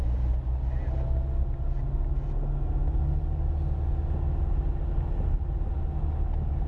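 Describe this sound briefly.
Car engine and road noise heard from inside the cabin as the car drives slowly through shallow floodwater on the road: a steady low rumble with a wash of noise from the tyres in the water.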